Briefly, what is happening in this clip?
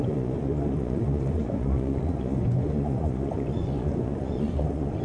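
Underwater ambient sound picked up by a submerged reef camera: a steady low rumble of moving water, with a few faint crackles now and then.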